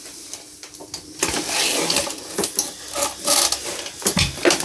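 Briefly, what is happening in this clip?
Handling noise around a Royal upright vacuum cleaner that is switched off: a click.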